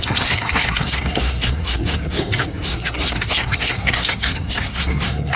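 Aerosol spray-paint can spraying black paint onto an aluminium wheel rim in a rapid string of short hisses for a light, spattered first coat, with a louder, longer spray near the end.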